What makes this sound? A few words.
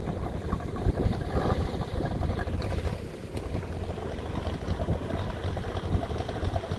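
outboard motor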